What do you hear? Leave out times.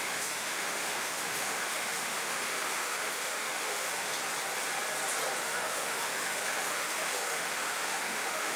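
Steady rain falling on a cruise ship's mostly metal balcony, the drops rattling on the metal: a dense, even hiss with many small ticks.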